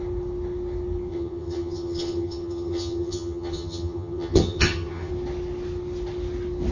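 Light clicks and taps of siomai dumplings and kitchen utensils being set into a steamer, with two sharper clacks about four and a half seconds in, over a steady low hum.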